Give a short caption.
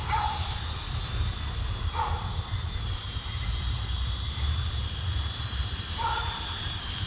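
Wind rumbling on the microphone, with the faint, wavering high whine of a small quadcopter's motors as it hovers overhead.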